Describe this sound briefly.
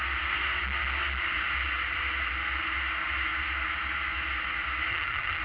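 Arctic Cat ZRT600 three-cylinder two-stroke snowmobile engine running at speed under a steady hiss, its pitch wavering with the throttle.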